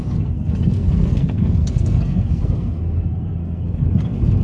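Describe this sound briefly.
Car cabin noise while driving over a sandy beach track: a steady low rumble of tyres and engine heard from inside the car.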